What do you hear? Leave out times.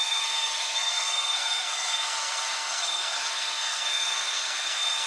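Dyson cordless stick vacuum running with a steady high whine as its brush tool sucks loose hair from a cat's coat.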